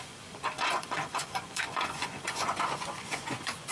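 Irregular plastic clicks and light knocks as a fluorescent-type LED tube is handled and seated into its lampholders on a metal light fixture, a dozen or so sharp taps with a few louder ones.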